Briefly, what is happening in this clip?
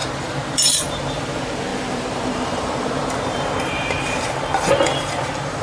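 Wooden spatula stirring and knocking against a nonstick frying pan full of potato filling.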